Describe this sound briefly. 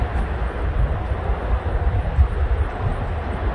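Wind buffeting the microphone outdoors: a low, uneven rumble with no distinct event.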